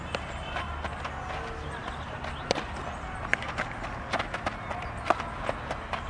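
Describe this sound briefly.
Baseball infield practice: scattered sharp knocks of a bat hitting ground balls and balls snapping into gloves, about a dozen over the stretch.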